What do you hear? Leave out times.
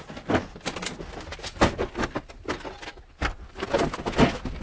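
Irregular clicks, knocks and rattles as work gear is handled in a cargo van: caster wheel locks pushed down, a hand truck moved, and footsteps on the van floor.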